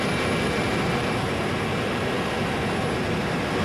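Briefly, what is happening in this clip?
Helicopter cabin noise in flight: the loud, steady drone of the engine and rotor, with a thin steady high whine over it.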